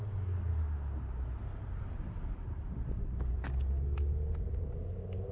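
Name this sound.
engine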